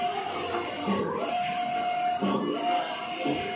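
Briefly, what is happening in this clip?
Large-format tarpaulin printer printing.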